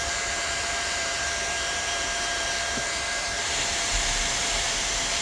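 Hand-held hot-air welding gun running steadily while heat-welding the flap of a PVC roofing membrane: a faint, even blower hiss with a thin steady whine.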